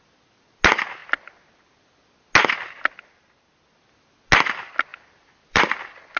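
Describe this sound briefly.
Alfa revolver carbine in .22 LR being fired.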